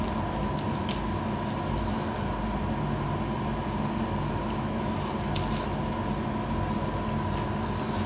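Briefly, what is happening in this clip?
Hands rubbing foaming facial cleanser over a wet face, a soft faint squishing with a few small wet ticks, over a steady electrical hum.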